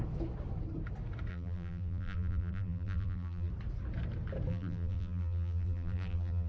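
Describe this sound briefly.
Steady low rumble throughout.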